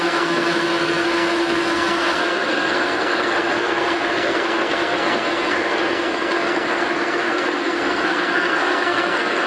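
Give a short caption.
Monarch Model K metal lathe running under power while a carbide-insert tool turns down the diameter of a metal bar: a steady machine hum and the noise of the cut, with a humming tone that fades in and out a few times.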